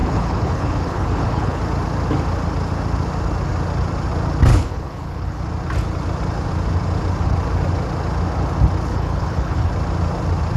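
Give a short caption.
City avenue street ambience: steady traffic noise from passing cars and buses.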